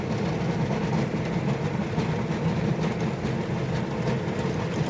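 Tractor diesel engine running at a steady speed, driving a PTO-powered rotavator that spins freely. The result is a loud, unchanging mechanical din.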